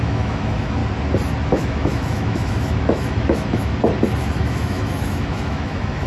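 Dry-erase marker writing on a whiteboard: a string of short squeaks and taps of the felt tip, bunched between about one and four and a half seconds in, over a steady low hum.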